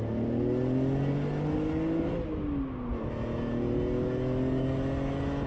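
A car engine accelerating hard, its pitch rising steadily. About two seconds in there is an upshift with a quick drop in pitch, and then it pulls again in the next gear.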